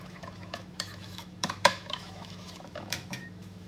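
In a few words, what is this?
spoon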